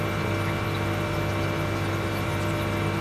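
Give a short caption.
Sweet potato chunks frying in oil on an induction cooktop: a steady hum with faint scattered crackles of the bubbling oil.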